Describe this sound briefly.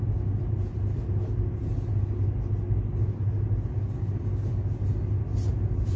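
Pencil sketching on paper over a steady low hum.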